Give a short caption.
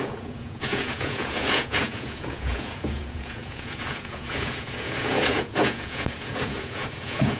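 A stack of soapy kitchen sponges with scouring layers squeezed together by hand in foamy water: wet squelching in irregular squeezes.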